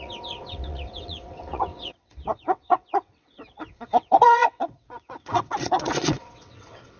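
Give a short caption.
Domestic hens clucking and calling in several bouts.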